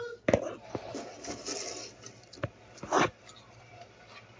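A few sharp clicks and light clinks of hard objects handled on a kitchen counter, the loudest a little after three seconds in, with a brief faint high whine right at the start.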